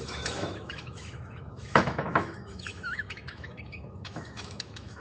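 A pet parrot chirping and calling in short notes, with one louder burst about one and a half seconds in that lasts about half a second.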